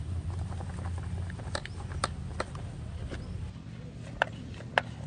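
Sand sliding and being scraped by hand out of the tipped plastic bed of a toy dump truck, a soft pattering with several sharp clicks and taps of plastic scattered through, over a steady low rumble.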